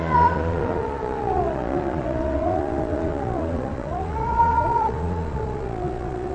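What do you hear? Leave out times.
Cats caterwauling at each other in a fight standoff: a few long, drawn-out yowls that rise and fall in pitch, the threatening yowl that comes before a cat fight.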